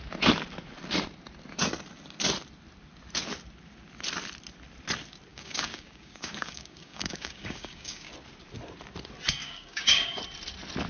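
Footsteps crunching on gravel at a steady walking pace, about one and a half steps a second, turning irregular partway through. About nine and a half seconds in comes a sharp click and a short high squeak, and huskies begin to whine right at the end.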